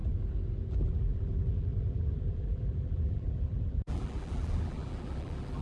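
Bus on the road: a steady low engine and road rumble. About three and a half seconds in it changes abruptly to a stretch with more hiss over the rumble.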